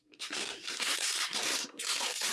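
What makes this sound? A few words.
wrapping paper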